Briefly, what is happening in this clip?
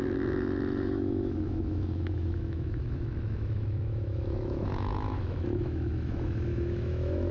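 Motorcycle engine heard close up from an onboard camera, revving up and dropping back again and again as the rider shifts gears and brakes for corners.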